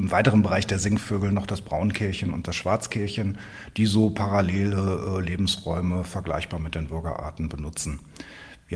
gut herbigshagen - bei der sielmann-stiftung
Produktion: Deutschlandradio Kultur/Norddeutscher Rundfunk 2009